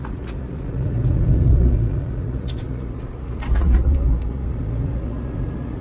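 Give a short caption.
2001 Mazda MX-5 1.8's four-cylinder engine driven hard on track.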